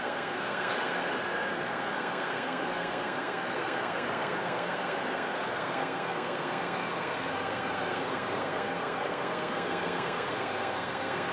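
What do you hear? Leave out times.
Hwacheon T-REX 210 CNC lathe running, a steady hiss and whir with faint steady whining tones as it finish-turns a hardened-steel guide post.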